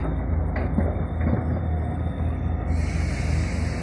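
Heavy diesel construction machinery running as a steady low rumble, with a few short knocks in the first second and a half and a hiss that joins in about three seconds in.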